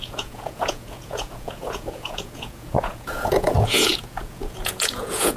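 Close-miked mouth sounds of a person eating chili-oil bakmie noodles: many short wet chewing clicks and smacks, with a louder, longer noisy stretch about three to four seconds in as a forkful of noodles is drawn into the mouth.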